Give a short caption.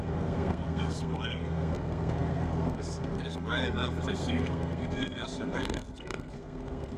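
Steady low engine drone and road noise inside the cabin of a moving 1998 Jeep Cherokee.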